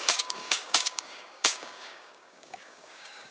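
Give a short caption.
Shotgun fire during a duck hunt.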